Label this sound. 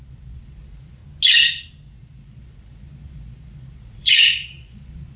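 budgerigar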